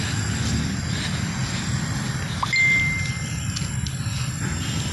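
A single high, clear ding a little under halfway through, ringing out and fading over about a second, over a steady low outdoor rumble.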